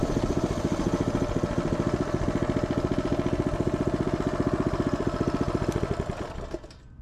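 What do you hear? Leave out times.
A mini bike's 99cc four-stroke single-cylinder engine running steadily while it is ridden.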